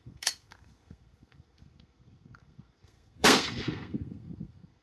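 Rifle shots on a firing line: a short, sharp crack about half a second in, then a much louder shot about three and a half seconds in whose report rings on and dies away over a second or so.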